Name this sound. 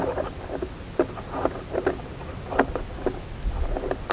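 payload box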